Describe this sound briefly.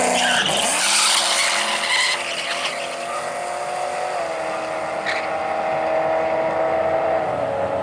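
Drag-racing cars at full throttle down the strip, their engines revving up and stepping in pitch as they shift.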